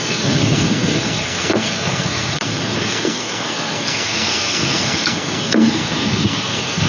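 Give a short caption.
Workshop handling noise from wooden boat parts: scattered knocks and clacks of wood on wood as a pedal crank and paddle-wheel assembly is fitted.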